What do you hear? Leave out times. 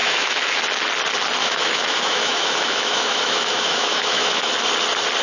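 Storch STOL aircraft in flight, its engine and propeller running steadily under a loud, even rush of wind on a camera mounted outside on the wing strut, with only a faint steady hum showing through.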